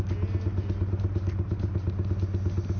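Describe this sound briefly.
Tuned Honda RS150R's single-cylinder engine idling steadily, with a fast even beat.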